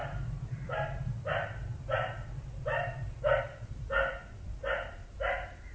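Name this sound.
animal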